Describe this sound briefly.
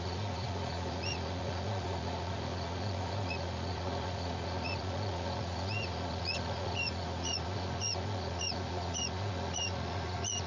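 Newly hatched Japanese quail chick peeping.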